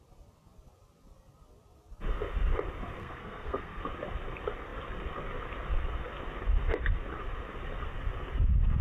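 Heavy rain through a CCTV camera's microphone: a loud, steady hiss with a low rumble and occasional sharp clicks of drops. It starts abruptly about one and a half seconds in, after a faint quiet hiss.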